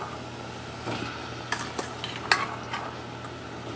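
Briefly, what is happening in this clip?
A steel spoon clinking and scraping against a steel bowl and the rim of a steel pot as cooked black chickpeas are spooned into a pan of masala: light, irregular clicks and knocks.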